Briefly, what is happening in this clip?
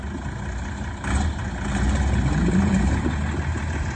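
Same Buffalo 130DT tractor's air-cooled six-cylinder diesel running.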